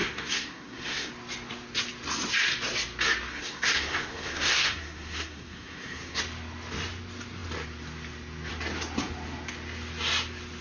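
Hand work at the edge of a fiberglass truck cap: a series of short, irregular rustling and scraping noises, busiest in the first half, over a steady low hum.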